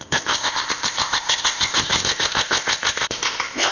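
A knife rapidly scraping the charred surface off burnt toast: a fast, even rasping of about eight or nine strokes a second that stops abruptly near the end.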